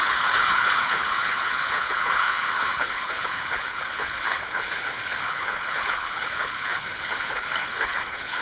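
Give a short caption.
Water rushing and splashing along a Fanatic Ultra Cat windsurf longboard's hull as it sails through chop.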